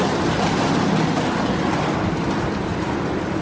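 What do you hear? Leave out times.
Friction car wash in full cycle: a spinning multicoloured side brush scrubbing the car's body while water sprays on the car, a steady loud wash of noise.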